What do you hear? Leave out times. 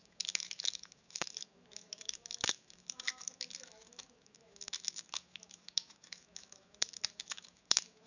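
Foil-backed plastic blister pack of white candy pellets being torn open by hand: repeated crinkling and tearing of the foil.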